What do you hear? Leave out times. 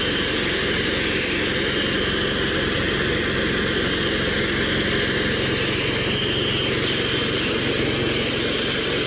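Gas-engine pressure washer running steadily under load, with the spray gun hissing as it jets soapy water through the downstream injector.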